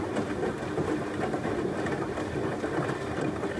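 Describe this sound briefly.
Bosch Maxx WFO3274EX front-loading washing machine turning its drum in the wash phase: after a short click.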